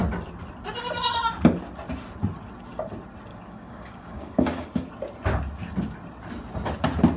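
Goat kids feeding from hand-held bottles: one kid bleats once, about half a second in, among scattered knocks and scuffles.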